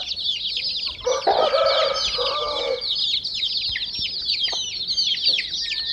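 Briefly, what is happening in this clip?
A brood of country-chicken chicks peeping continuously in high, rapid chirps, with a hen giving low clucks now and then.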